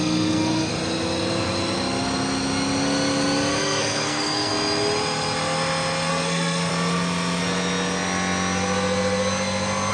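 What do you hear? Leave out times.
Rotax 912iS flat-four aircraft engine running under dyno load, its revs climbing slowly and steadily through a sweep from about 3,000 to 5,800 rpm.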